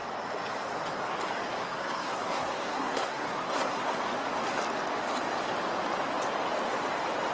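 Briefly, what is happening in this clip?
Shallow river running over stones and riffles: a steady, even rush of water, with a few faint clicks.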